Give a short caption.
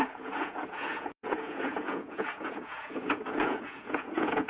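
Sewer inspection push camera and its push cable being fed down a sewer line: an irregular run of clicks, knocks and scraping as the camera moves along the pipe.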